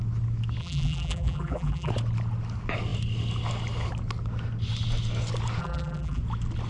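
Fly reel drag buzzing in spurts as a big striped bass pulls line off against a tight drag, over a steady low hum.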